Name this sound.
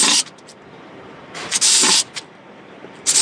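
drill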